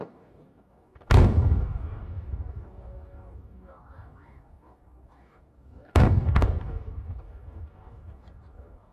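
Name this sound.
fireworks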